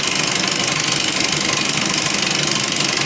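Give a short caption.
Small model Stirling hot-air engine running steadily, its crank linkage and piston making a fast, even mechanical rattle.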